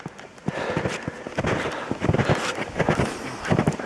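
Footsteps in snow along a trail, a run of steps starting about half a second in.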